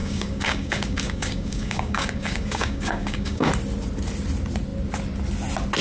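Tarot deck being shuffled by hand: a run of soft, irregular card clicks and flicks, with one louder snap about three and a half seconds in.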